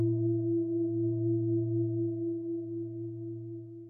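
Sustained ringing tone with a slow, wavering beat, fading away toward the end.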